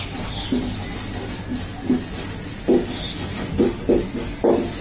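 Marker pen writing on a whiteboard: a run of short, separate strokes as letters are drawn.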